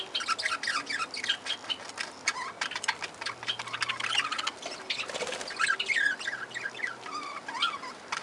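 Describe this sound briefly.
A flock of budgerigars chirping and warbling.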